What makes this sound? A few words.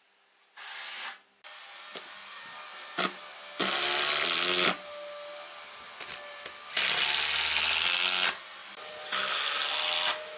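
power drill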